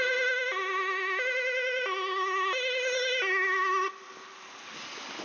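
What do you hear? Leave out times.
Dutch ambulance's two-tone siren, alternating steadily between a high and a low note and growing louder as the ambulance comes closer.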